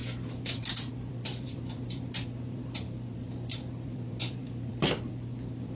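Kitchen utensil clicks: a silicone basting brush and a plastic sauce container tapping while barbecue sauce is spooned out, about eight sharp, uneven clicks with the loudest knock about four and a half seconds in. A steady low hum runs underneath.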